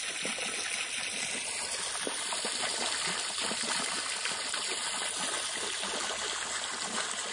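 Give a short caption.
Water from a garden hose pouring steadily into a swimming pool, splashing and bubbling where the stream hits the surface.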